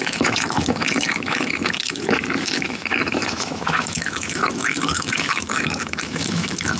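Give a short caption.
Close-miked eating of soy-sauce marinated raw crab: wet chewing and small crackles.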